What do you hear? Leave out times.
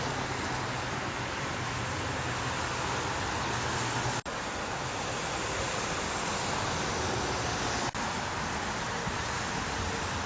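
Steady freeway traffic on rain-soaked pavement: a continuous hiss of tyres on the wet road, with the low drone of heavy trucks' engines rising at times. It breaks off briefly a few times.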